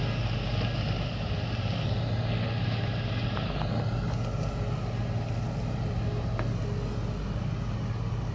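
Motor vehicle engine running steadily on a rough dirt road: a low, even drone that fades slightly as it goes.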